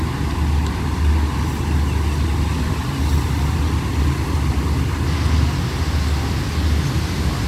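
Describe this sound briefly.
Diesel-hauled passenger train pulling away from the station, a low, uneven rumble as it moves off down the track.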